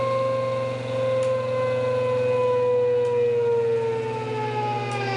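Spinning ReGenX motor-generator prototype, whining over a steady low hum while current is drawn from it. The whine's pitch sinks slowly, then drops faster near the end.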